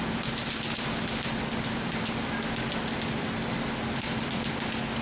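A measuring spoon scooping spice powder from a bag and tipping it into a small metal bowl: light scattered clicks and rustles, with a sharper click about four seconds in.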